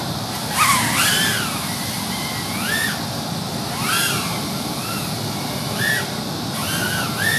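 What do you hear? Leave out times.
Brushless motors and propellers of a 100 mm mini racing quadcopter in flight, giving a whine that swings up and down in pitch again and again with the throttle, with a few brief rushing swells of air noise as it passes.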